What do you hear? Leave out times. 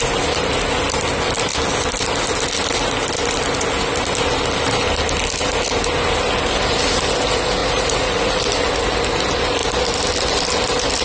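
Instant noodles boiling in a nonstick frying pan over a steady hum.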